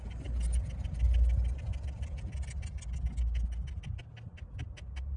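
Thumb screws on a clamp-on autopilot's yoke collar clamp being turned by hand, giving a string of sharp small clicks and scraping that grow quicker and more regular in the second half, about four a second near the end, over a low rumble.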